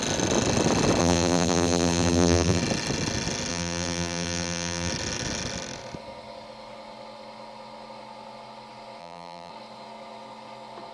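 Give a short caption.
Home-built rotor-balancing rig spinning a wheel on its shaft.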